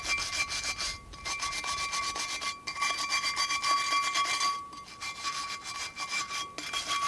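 Soft wire brush scrubbing loose rust off a rusty cast iron waffle iron in quick back-and-forth strokes, with a few brief pauses. A faint steady ringing tone runs underneath.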